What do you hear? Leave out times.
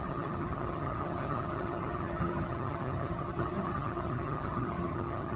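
Melbourne A2-class tram running along its track, heard from inside at the front of the tram: a steady rumble of wheels on rails and running gear.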